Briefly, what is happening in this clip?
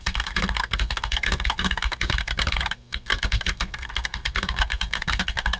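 Typing sound test on an MK870 mechanical keyboard with its stock steel plate, JWK Black linear switches and DCX black-on-white keycaps.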